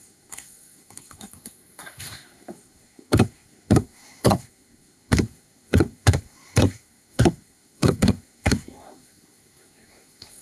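Computer keyboard being typed on: a few faint clicks, then eleven slow, separate keystrokes about half a second apart.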